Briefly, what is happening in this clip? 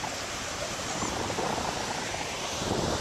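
Surf washing onto a beach, mixed with wind buffeting the microphone as a steady rushing noise.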